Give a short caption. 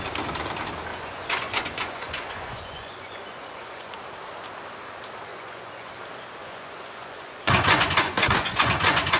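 A small propeller windmill spinning and clattering in the wind.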